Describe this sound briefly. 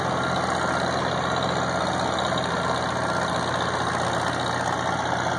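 A tractor-drawn Dewulf harvester and a dump truck working slowly side by side: their diesel engines and the harvester's machinery make a steady, unbroken drone.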